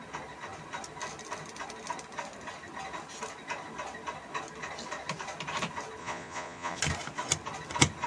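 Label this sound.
handling noise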